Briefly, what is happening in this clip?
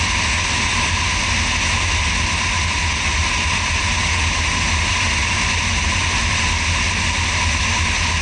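Sonex light aircraft in flight: its engine and propeller running steadily, mixed with wind rushing over a camera mounted beneath the wing.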